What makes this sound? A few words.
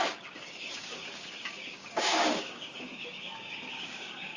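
shovel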